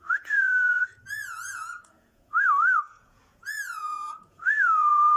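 An Indian ringneck parakeet whistling: five short whistles about a second apart, some sliding down in pitch and some wavering up and down.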